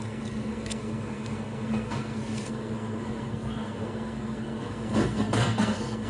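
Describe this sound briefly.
A steady mechanical room hum.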